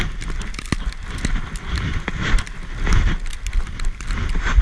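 Siberian Husky puppy bounding through powder snow with a GoPro on its back: an uneven run of thuds and clicks from its footfalls and the jostled camera, over rustling.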